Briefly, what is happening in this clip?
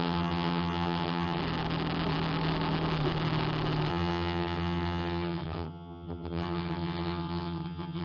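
Vehicle engine running at road speed with heavy wind rush.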